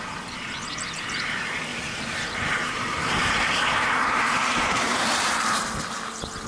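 A vehicle passing on the road: a hiss of tyre and engine noise swells to its loudest about four and a half seconds in, then fades. Low wind rumble runs underneath.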